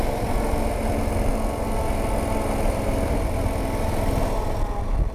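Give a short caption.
Voge 650DS parallel-twin motorcycle running at road speed, its engine mixed with a steady rush of wind and road noise on the handlebar-mounted camera's microphone.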